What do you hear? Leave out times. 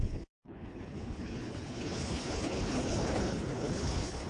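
Ocean surf washing over the rocks of a jetty, with wind buffeting the microphone.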